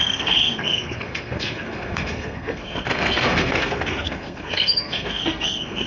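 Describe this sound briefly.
Small caged birds such as canaries and finches chirping in short, scattered notes, with wings fluttering in the cages.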